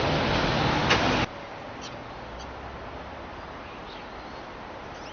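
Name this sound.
birds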